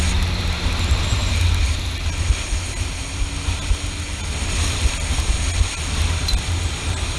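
Sea-Doo jet ski powering a Sealver Wave Boat 525 hull at speed: engine and rushing water heard under heavy, gusting wind buffeting on the microphone.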